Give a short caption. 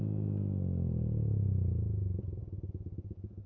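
Yamaha R15M's 155 cc single-cylinder engine running loud through an aftermarket full-system exhaust while being ridden. The engine note climbs and drops several times with short breaks.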